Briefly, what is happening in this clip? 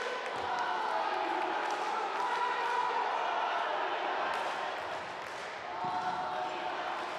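Futsal ball being kicked and bouncing on a wooden sports-hall floor, with repeated thuds echoing in the large hall.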